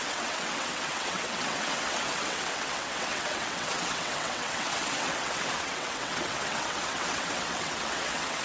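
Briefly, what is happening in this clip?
Rushing whitewater of a river rapid: a steady, unbroken hiss of fast-flowing water.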